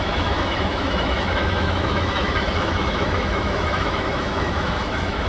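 Freight train cars rolling steadily past: a constant low rumble and rush of steel wheels on the rails.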